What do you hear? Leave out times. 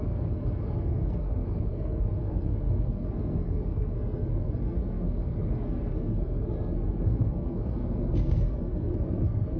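2001 Audi A4 2.8 Quattro driving at road speed, heard from inside the cabin: steady tyre, road and engine noise.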